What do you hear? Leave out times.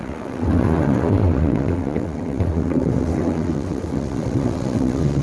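Thunder rolling in long deep waves over steady rain.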